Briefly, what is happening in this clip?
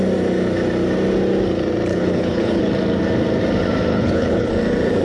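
Quad bike (ATV) engine running as it is ridden along at a steady pace.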